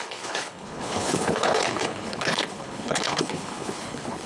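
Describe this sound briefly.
Clothes and a garment bag rustling as they are handled and packed on a bed.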